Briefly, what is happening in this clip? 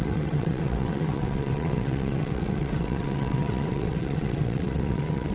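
Steady low mechanical rumble, like engines or heavy machinery running.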